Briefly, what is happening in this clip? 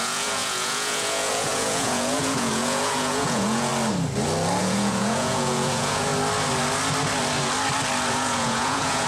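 Rock bouncer buggy's engine revved hard, its pitch rising and falling many times in quick succession as the throttle is worked.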